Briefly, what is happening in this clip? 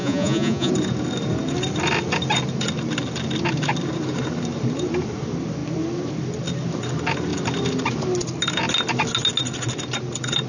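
Ratchet wrench with an 11 mm socket clicking as it runs down the bolts of a gearbox's clutch thrust bearing guide in the aluminium bellhousing.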